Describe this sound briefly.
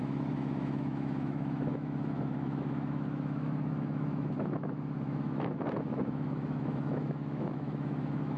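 Open-top buggy's engine running steadily while driving, with road and wind noise.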